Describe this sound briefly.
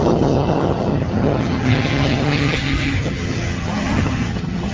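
Car engines revving hard, their pitch climbing and falling.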